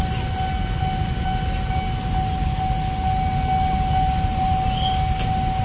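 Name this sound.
train horn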